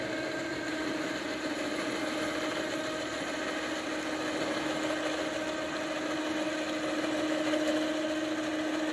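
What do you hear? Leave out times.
Cheap electric winch running with a steady whine, lowering a kayak off the motorhome roof along a loader made from garage door tracks.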